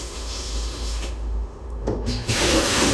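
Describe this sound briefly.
Bathtub tap running, a thin stream of water pouring and splashing into a plastic baby bath.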